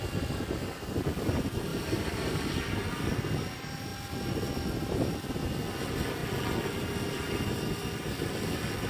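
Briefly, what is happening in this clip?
Radio-controlled scale helicopter flying overhead: a steady whine of the motor and rotor whir, swelling, fading and shifting in tone as it moves about the sky.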